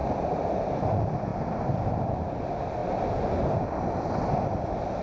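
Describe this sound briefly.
Steady wind rush on the microphone of a moving motorcycle, with the bike's engine and road noise running underneath.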